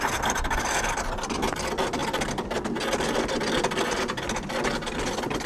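Metal cookware sparking and arcing inside a running microwave: a loud, dense crackling with many sharp snaps.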